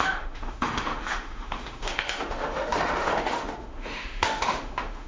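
Irregular clattering and clinking of small hard objects being handled and set down, with rustling between the knocks and one sharper knock near the end.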